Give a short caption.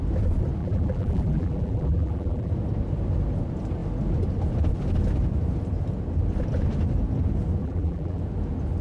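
Truck's diesel engine and road noise from inside the cab while driving, a steady low rumble that eases slightly over the stretch, with a few faint ticks.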